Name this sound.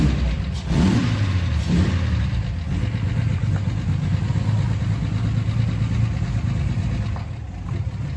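car exhaust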